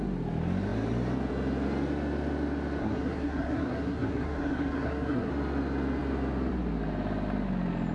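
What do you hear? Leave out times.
RK 24 subcompact tractor's diesel engine running steadily as the tractor drives back and forth on a dirt path.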